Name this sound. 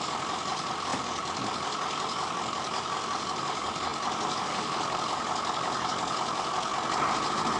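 engine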